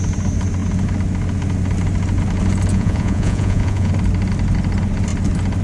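Car driving over a rough dirt road, heard from inside the cab: a steady low engine and road rumble with fine rattling over the bumps.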